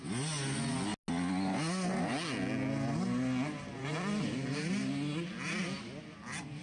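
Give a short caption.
Dirt bike engines on a motocross track, more than one at once, revving up and dropping back over and over as the riders accelerate and shift gears.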